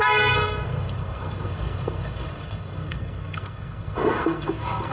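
A short vehicle horn toot, one steady note lasting about half a second, starts a quarter second in over a steady low hum. Faint clicks of chewing on meat and bone follow.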